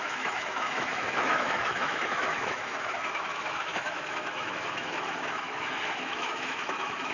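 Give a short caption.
Areca nut cracking machine running under load, driven by a small stationary engine, with nuts clattering through the cracker.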